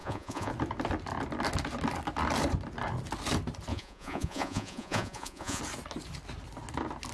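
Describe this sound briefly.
Paper crinkling and tearing by hand in irregular bursts as a small wrapped gift is unwrapped.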